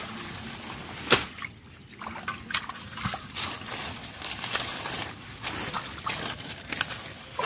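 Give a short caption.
Shallow muddy water sloshing and trickling as hands grope through mud and tangled water hyacinth. There are irregular splashes and wet crackles throughout.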